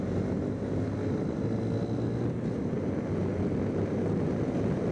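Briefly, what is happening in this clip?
Honda CRF230L's single-cylinder four-stroke engine accelerating under load, heard from inside the rider's helmet.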